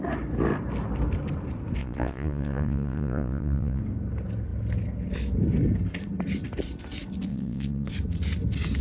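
Quick, short touches of a soccer ball with the outside of the foot and footsteps on grass, as a player dribbles through cones. The touches come as a run of light taps, thicker in the second half, over a steady low rumble.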